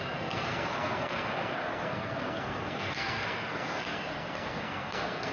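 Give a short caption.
Ice hockey game in an echoing rink: a steady hum of skates and crowd, with a few sharp clacks of sticks and puck.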